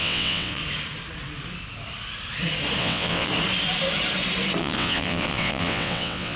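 Radio-controlled monster trucks racing across a concrete floor: a steady hiss of electric motors and tyres that starts as they launch and grows a little louder. A few sharp knocks come about four and a half seconds in as they cross the track's ramps.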